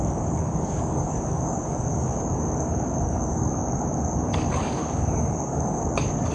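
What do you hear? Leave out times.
Open-water ambience from a kayak: a steady low rumble of wind and water under a constant high-pitched insect drone, with scattered light clicks and knocks from fishing tackle being handled.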